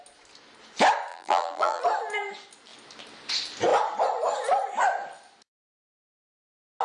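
A dog barking in short, sharp runs of barks. The sound cuts out to dead silence for about a second and a half near the end, then the barking starts again.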